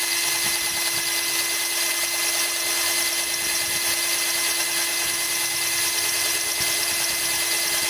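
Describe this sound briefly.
Cordless drill running steadily with an even whine, its hollow bit grinding a hole into a glass bottle under a trickle of cooling water.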